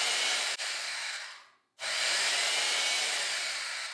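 Bauer portable band saw's motor running free with no cut. It is switched off at the power strip about one and a half seconds in and winds down, comes back on abruptly two seconds in, then is switched off again near the end and winds down.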